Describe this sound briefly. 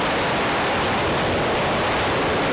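RS-25 liquid-hydrogen/liquid-oxygen rocket engine, a former space shuttle main engine, firing at full thrust on a test stand: a steady, loud rushing noise across all pitches.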